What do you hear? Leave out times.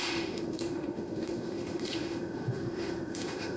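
Fried fish being eaten by hand: faint crunching and chewing.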